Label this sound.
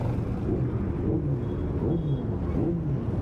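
motorcycle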